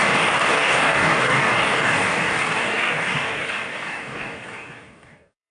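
Audience applauding, the applause fading out gradually over the last few seconds.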